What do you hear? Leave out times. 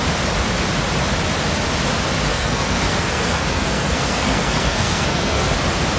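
Fast, muddy water rushing in a concrete canal and churning into a culvert mouth: a loud, steady, unbroken rush of turbulent water.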